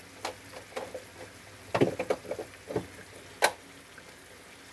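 A series of about ten light knocks and clicks, bunched through the middle, the sharpest one near the end. Under them, a faint steady hiss from a fish and tomato braise simmering in a wok.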